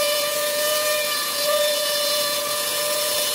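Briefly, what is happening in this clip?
CNC router spindle running at a steady high whine while its bit cuts into an MDF board, with a constant hiss of cutting.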